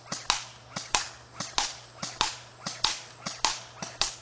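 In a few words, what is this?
airsoft gun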